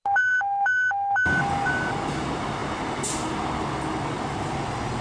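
A fire engine's siren sounding a two-tone hi-lo, switching between two pitches about twice a second. Then the truck's diesel engine runs loud as the tone fades, with a short hiss about three seconds in.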